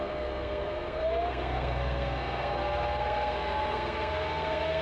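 Keda 56-63 195Kv brushless outrunner motor, driven by its ESC, spinning up as the throttle is opened on a servo tester. It runs as a whine whose pitch jumps up about a second in and then keeps climbing slowly, over a low hum.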